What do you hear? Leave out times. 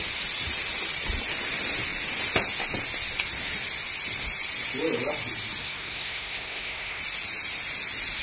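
Air pump inflating an inflatable stand-up paddleboard through its hose: a steady, even hiss of air with no pumping strokes.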